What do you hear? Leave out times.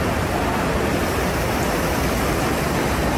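A giant cauldron of plov boiling, a steady hiss and bubble of liquid cooking under heaped carrots and chickpeas.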